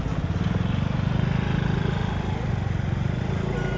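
A small motor scooter passing close by, its engine running steadily with a fast low pulse that eases off slightly near the end.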